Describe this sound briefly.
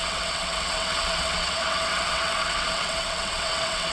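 Socata TB10 Tobago light aircraft in flight: the engine and propeller drone steadily under a strong rush of airflow, as picked up by a camera mounted in the wingtip.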